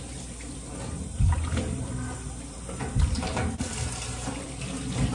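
Bathroom tap running into the sink while the face is rinsed by hand, with three splashes of water about two seconds apart.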